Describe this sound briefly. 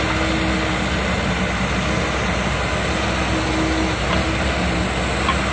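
Komatsu hydraulic excavator's diesel engine running steadily while the machine digs. A higher note swells in and out several times over the drone as the boom and bucket work.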